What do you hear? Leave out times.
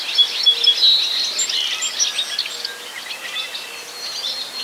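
Wild birds calling and singing outdoors, with clusters of high chirps and trills coming and going.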